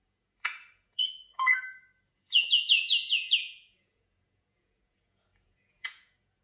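African grey parrot whistling and chirping. A sharp click comes about a second in, then short whistles, then a fast run of about eight high chirps lasting a little over a second, and another sharp click near the end.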